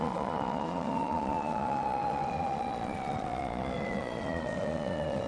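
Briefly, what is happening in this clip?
Japanese police motorcycle's siren.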